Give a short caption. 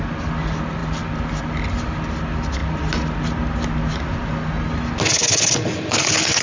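Wooden cleaver handle being hand-sanded with folded sandpaper.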